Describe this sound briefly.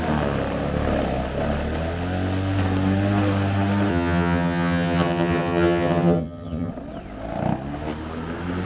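EGO LM2100 battery electric lawn mower running under load while cutting and bagging thick, long grass; the motor's whine dips and rises in pitch as the blade meets heavier and lighter patches.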